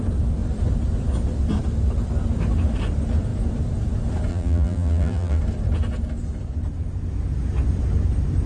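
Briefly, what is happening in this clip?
Cabin noise of a moving Mercedes-Benz OH 1521 bus: a steady low engine drone and road rumble, with a few brief clicks and rattles.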